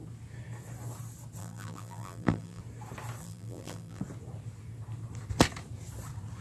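Paracord being handled and pulled through a hand-braided rifle sling: faint rustling with a few sharp clicks, the loudest near the end, over a steady low hum.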